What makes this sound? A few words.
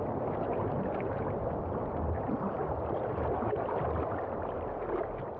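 water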